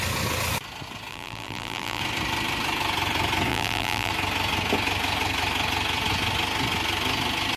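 Tractor engine idling steadily with a low, even pulsing. The sound drops abruptly about half a second in and changes again near the end.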